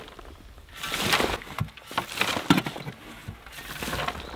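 A round-point shovel scooping compost out of a wheelbarrow and tossing it into a wooden raised bed: repeated scrapes of the blade and rushes of falling soil, with a few short knocks.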